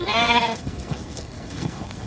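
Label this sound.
sheep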